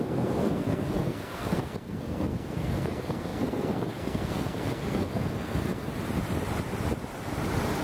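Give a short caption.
Steady rushing roar of a large waterfall, with wind buffeting the microphone. The sound changes character a few times.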